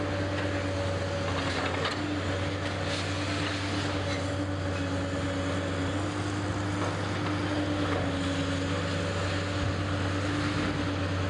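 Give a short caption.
A large engine running steadily, a low even drone with a slightly wavering pitch.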